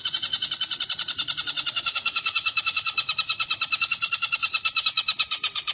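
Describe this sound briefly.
Oriental dollarbird (tengkek buto) giving its long cackling call, a fast, unbroken rattling chatter that wavers a little in pitch.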